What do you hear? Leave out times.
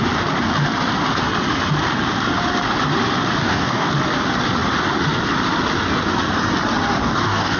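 A heavy stream of water gushing from a 5-inch delivery pipe of a solar-powered pump and splashing into a water-filled ditch: a steady rushing and splashing at full flow.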